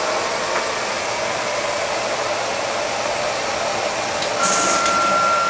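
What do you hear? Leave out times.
Steady machine noise from a 5-axis 3D printer prototype.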